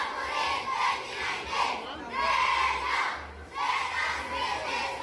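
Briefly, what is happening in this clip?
A large group of schoolchildren shouting a rehearsed group yell in unison. The loud chanted phrases are broken by short pauses.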